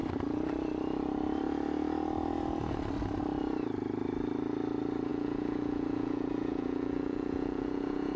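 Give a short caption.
Yamaha XT dual-sport motorcycle engine running steadily while the bike rides along at an even pace.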